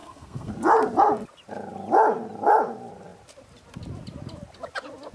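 Chickens calling: two pairs of short, loud clucking calls, about a second and about two seconds in, followed by faint scattered clicks.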